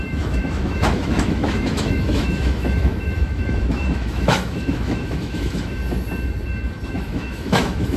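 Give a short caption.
Loaded freight flatcars rolling past: a steady low rumble with irregular clicks as the wheels cross rail joints, and a faint high steady whine underneath.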